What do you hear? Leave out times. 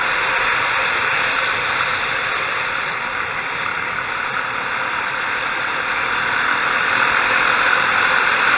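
Steady rush of wind noise over a helmet-mounted camera on a moving motorcycle, slowly growing louder as the ride goes on; no clear engine note stands out.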